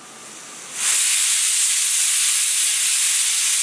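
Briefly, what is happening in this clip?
Prestige stovetop pressure cooker's weight valve releasing steam: a short puff.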